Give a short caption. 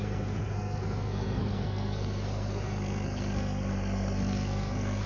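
Tractor diesel engine running steadily at a constant speed, a low even hum.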